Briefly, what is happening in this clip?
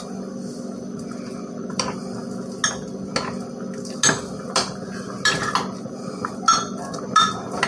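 Metal spoon clinking and scraping against a glass measuring cup while thick soap is stirred in a double boiler.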